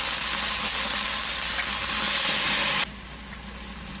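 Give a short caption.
Onion, minced garlic and shrimp sizzling in olive oil in a frying pan, a steady hiss over several edited shots.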